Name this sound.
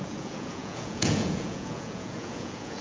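judo fall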